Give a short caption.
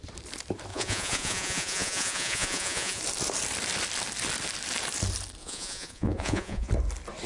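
Clear plastic shrink wrap crinkling and tearing as it is peeled off a laptop box, close to the microphone. There are a few dull knocks of the cardboard box on the table.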